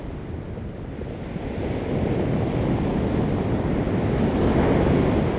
Sound of the waves, The weather is very hot
Zoom H2n MS +XY
Taitung County, Daren Township, 台26線, 5 September 2014, 14:06